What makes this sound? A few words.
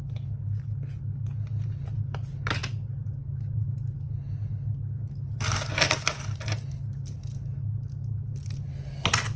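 jewellery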